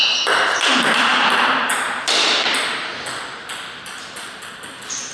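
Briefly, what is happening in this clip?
Table tennis rallies: the ball clicking off rackets and bouncing on the table in quick, irregular strings of hits that echo in the hall.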